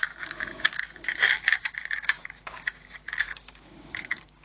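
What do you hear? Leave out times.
Small electric screwdriver driving a screw into a plastic 3D-printed part.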